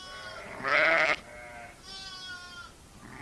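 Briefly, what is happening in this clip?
Sheep and lambs bleating.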